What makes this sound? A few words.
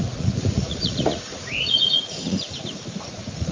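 bird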